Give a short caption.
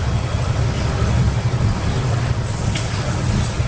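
Karosa B961 articulated city bus driving under way, heard from inside the cabin: a steady low diesel engine drone with tyre and road noise and body rattle.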